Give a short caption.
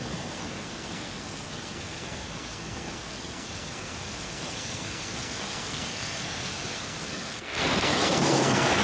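A few short bird calls over a light outdoor hush.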